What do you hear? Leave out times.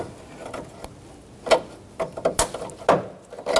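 Runs of quick, sharp clicking from a hand ratchet turning fasteners, mixed with scattered knocks and clicks of hard plastic trim and clips being worked loose.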